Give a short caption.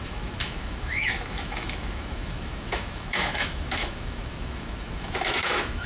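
Sparse, faint clicks from a VHS deck's tape mechanism after playback stops.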